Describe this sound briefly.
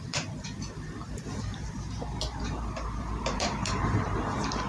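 Scattered light metal clicks and taps from sewing machine parts being handled and fitted by hand.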